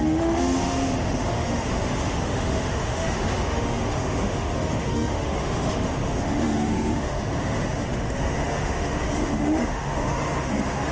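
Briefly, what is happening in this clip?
Off-road motorcycle engine running hard, its pitch rising and falling again and again as the throttle opens and closes, with heavy wind noise on the microphone.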